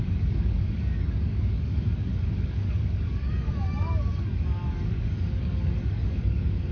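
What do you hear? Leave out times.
Loud, steady low rumble of a jet airliner's cabin during the landing approach. A young child's high voice chirps and chatters in short bits a few times over it.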